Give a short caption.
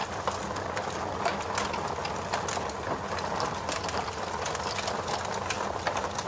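Fire crackling: a steady hiss with sharp pops at irregular intervals.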